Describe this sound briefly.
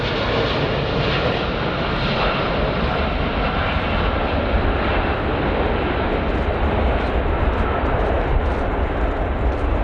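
Jet engines of a Boeing VC-25A (747-200 airliner) on final approach.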